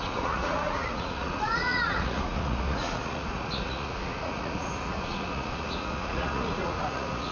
Berlin, Eichenstr. - restaurant boat at the quai
Berlin Eichenstr., entrance area for restaurant boat Hoppetosse, fridge generator, boat squeaking and creaking at the quai wall, wind